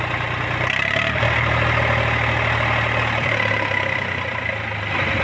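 Eicher 485 tractor's diesel engine idling steadily.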